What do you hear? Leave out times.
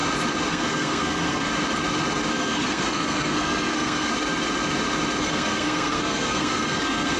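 TEP70BS diesel locomotive's 16-cylinder engine running at idle with a steady hum, standing at the head of the train.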